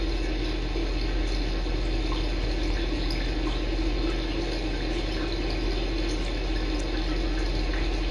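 Steady hiss and low electrical hum of room noise picked up by a live-stream camera's microphone, with a few faint ticks.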